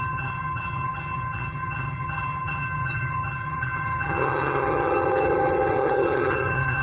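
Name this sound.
train horn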